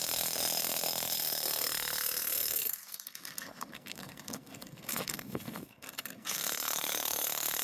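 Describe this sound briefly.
Corded electric jackhammer breaking up old concrete.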